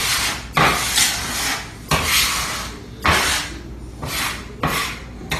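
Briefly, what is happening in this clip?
A metal pastry scraper (bench knife) scraping across a countertop in a series of short strokes, gathering flour and dough scraps into a pile.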